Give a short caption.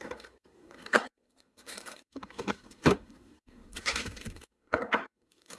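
Plastic food packaging crinkling and rustling as it is handled, mixed with sharp clicks and knocks of packages and clear plastic bins being set down on fridge shelves. The sounds come in many short bursts with brief pauses between them.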